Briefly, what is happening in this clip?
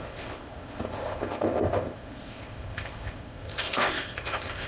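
Mostly near silence, broken by a few faint rustles and light taps from paper pattern pieces being handled on a cutting mat.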